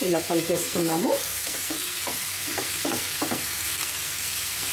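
Shredded cabbage sizzling in a hot non-stick frying pan while it is stirred with a wooden spatula, the spatula scraping and tossing through it. The sizzle cuts off suddenly near the end.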